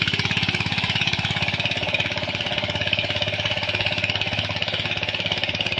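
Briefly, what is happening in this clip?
Walk-behind power tiller's single-cylinder diesel engine running steadily under load as it tills a flooded paddy field.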